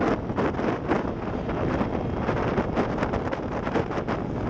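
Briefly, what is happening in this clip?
Heavy wind buffeting the microphone of a camera riding on a Yamaha Mio Sporty scooter at speed. A constant rush is broken by frequent gusts, with the scooter's small single-cylinder engine running underneath.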